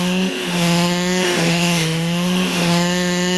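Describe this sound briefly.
Two-stroke brush cutter running at high revs without pause.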